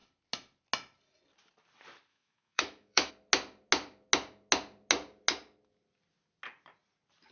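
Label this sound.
blacksmith hammer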